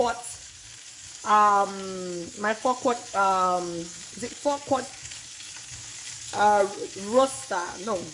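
Steady sizzling of a whole chicken frying without oil in a Saladmaster electric skillet, under a woman's voice speaking in short phrases.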